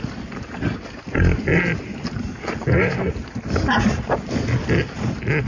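Pigs grunting at intervals while they eat from feed pans, with a short, sharp sound about three and a half seconds in.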